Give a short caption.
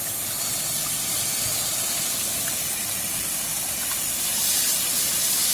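Water jetting from a pistol-grip garden hose nozzle in a steady hiss, spraying into a plastic basket and over a plastic toy airplane held in the hands.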